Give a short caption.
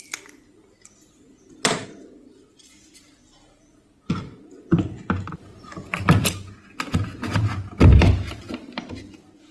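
Tools and parts being handled: scattered clicks, knocks and clatter.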